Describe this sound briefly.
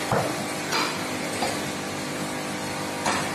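Sledgehammer blows on the metal axle box of an ICF coach wheelset, which houses its spherical roller bearing.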